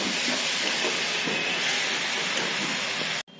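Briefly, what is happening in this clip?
Onion and tomato masala sizzling loudly in hot oil in an aluminium kadhai while it is stirred with a metal spatula.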